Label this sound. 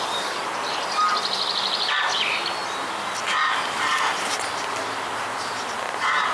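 dog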